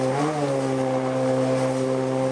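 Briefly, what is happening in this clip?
Tohatsu M50D2S two-stroke outboard with a water-jet unit, running at steady high revs as it drives an inflatable boat up a rapid.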